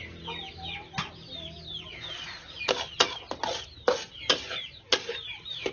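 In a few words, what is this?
spatula and wok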